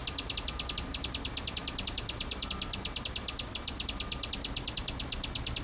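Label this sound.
hummingbird chicks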